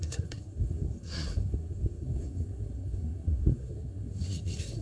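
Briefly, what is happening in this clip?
Hand-drill spindle being twisted back and forth between the palms against a chaga mushroom hearth.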